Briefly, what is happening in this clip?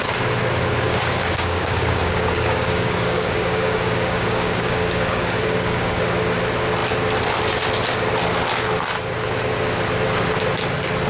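Sheet of paper rustling and crinkling in short bursts of scratches as a kitten pounces on it and burrows under it, over a steady background hum.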